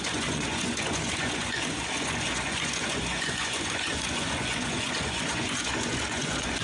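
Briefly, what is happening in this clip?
Homemade magnet-and-lever bicycle drive running: aluminium rocker arms with stacks of neodymium ring magnets work over the spinning rear wheel with a fast, steady mechanical clatter.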